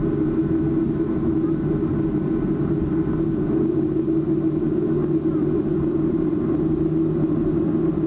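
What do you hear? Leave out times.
Boeing 737-700's CFM56 turbofan engines heard from inside the cabin over the wing: a steady, even drone as the airliner rolls along the runway before take-off.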